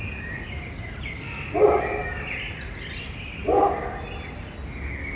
Waardassackerstraat, Abcoude, Netherlands - Calm suburban evening
Recorded with two DPA 4061 Omni directional microphones in a binaural setup/format. Preferably listen with a decent pair of headphones. Easy and fairly calm evening in village on the outskirts of Amsterdam.